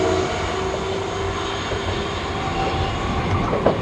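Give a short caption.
NS Sprinter Light Train electric multiple unit pulling away.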